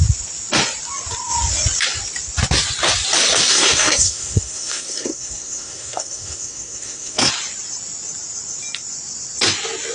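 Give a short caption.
Scattered sharp knocks and a short rustling scrape from a long-handled harvesting tool working around the base of an oil palm, over a steady high insect drone.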